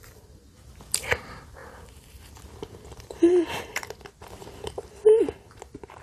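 Close-miked eating sounds of soft cream-filled bread: wet chewing and lip smacks, with a sharp click just over half a second in and two short voiced mouth sounds later on.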